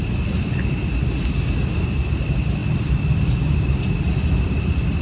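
Steady background noise: a low rumble with a constant thin, high-pitched whine over it.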